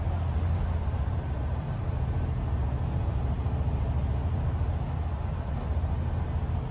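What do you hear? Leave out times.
Interior ride noise of an Alexander Dennis Enviro400 MMC double-decker bus on the move.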